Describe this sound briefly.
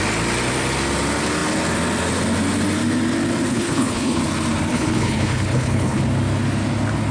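Cummins ISC diesel of a 2002 Blue Bird 40-foot transit bus idling at the curb.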